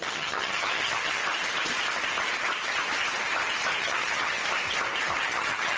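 Audience applause: many people clapping steadily, breaking out all at once.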